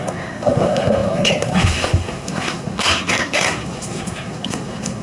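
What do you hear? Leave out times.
Plastic pouch of oats rustling and crinkling in the hands.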